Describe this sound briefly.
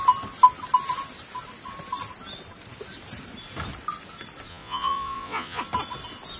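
Goats crowding out through a pen doorway, with a small metal bell clinking in two runs.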